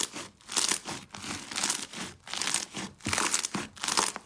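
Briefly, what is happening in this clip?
Hands squeezing and kneading bead-filled slime, making crackling, crunchy popping.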